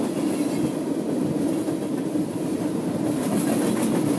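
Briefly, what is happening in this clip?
Freight train of oil tank cars rolling steadily past at close range: a continuous rumble of wheels on rail.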